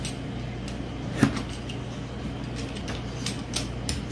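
A vegetable peeler scraping the skin off a squash in short strokes, with a few light clicks and scrapes against a plastic cutting board, the clearest about one and a half seconds in and several more near the end. A steady low hum runs underneath.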